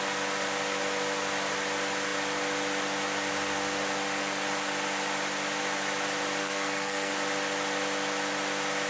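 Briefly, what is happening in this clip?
Steady hiss with a constant electrical hum made of several fixed tones, and no other sound standing out.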